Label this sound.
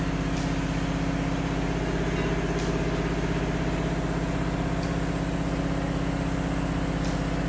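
boat engine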